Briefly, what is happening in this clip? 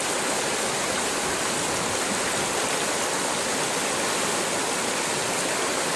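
River rapids in high water rushing over and around rocks: a steady, unbroken rush that does not change.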